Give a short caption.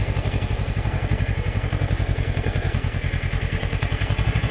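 Kawasaki ER-6f's 649 cc parallel-twin engine running as the motorcycle is ridden.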